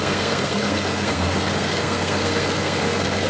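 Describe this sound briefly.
1974 Case 1070 tractor's diesel engine running steadily under load, together with the running machinery of a Vermeer 605F round baler picking up hay.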